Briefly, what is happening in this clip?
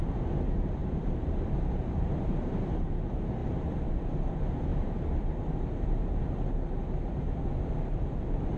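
Steady low rumbling noise.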